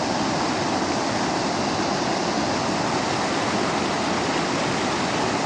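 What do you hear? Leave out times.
River water spilling and churning over a low stone weir.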